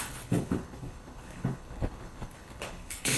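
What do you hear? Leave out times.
A small cardboard box of trading cards being handled: rustling and scraping against the hands and the glass counter.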